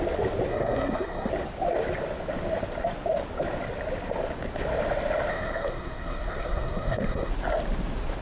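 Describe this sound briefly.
Muffled underwater noise heard through a camera housing: water moving and bubbling around the camera.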